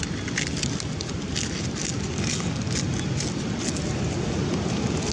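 Wind rumbling steadily on the microphone outdoors, with scattered light crackling ticks throughout.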